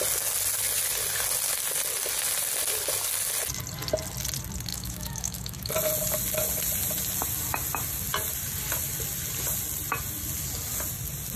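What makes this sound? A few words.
frying food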